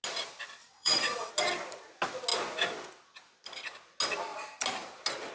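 A metal spoon scraping and clinking against a stone rice pot (dolsot) as rice is scooped out, in a quick series of short scrapes about two a second.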